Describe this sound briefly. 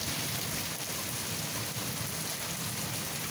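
Steady rain falling during a thunderstorm.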